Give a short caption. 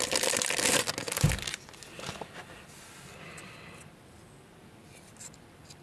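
Clear plastic packaging bag crinkling and rustling in the hands as the plastic beard-shaping template is taken out of it, in two long stretches of crackling.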